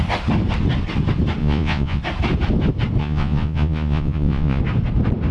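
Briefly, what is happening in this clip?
Steam train passing at a distance.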